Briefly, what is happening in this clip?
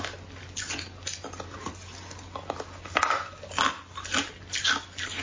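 Hard clear ice being chewed and crunched in the mouth: a dense run of sharp, irregular cracks and crunches.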